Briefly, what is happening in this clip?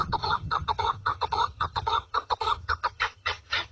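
Chukar partridge calling.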